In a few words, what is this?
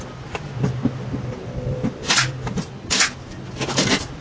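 nail gun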